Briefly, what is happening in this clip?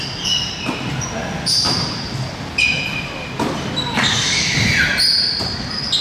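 Basketball being dribbled and bounced on a gym floor, with repeated thumps, while sneakers squeak sharply and players call out in a large hall.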